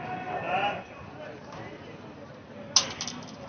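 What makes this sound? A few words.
baseball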